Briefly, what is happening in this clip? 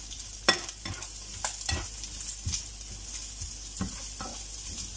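Shredded chicken and vegetables sizzling in oil in a frying pan while a spatula stirs them, with irregular clicks and scrapes of the spatula on the pan.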